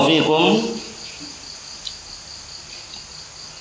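A man's drawn-out word trails off in the first second, then a pause in which only a faint, steady high-pitched chirring of insects, like crickets, is heard in the background.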